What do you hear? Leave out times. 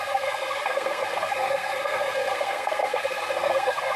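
Small creek running, a steady rush of flowing water.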